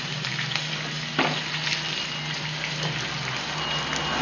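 Flour-coated chicken drumsticks frying in shallow oil in a pan: a steady sizzle with scattered crackles over a low steady hum. A single sharp click comes about one and a half seconds in.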